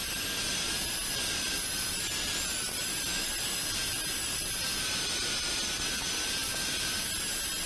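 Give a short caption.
Small FPV quadcopter's motors whining thinly and wavering in pitch with the throttle, under a steady hiss of analog radio static.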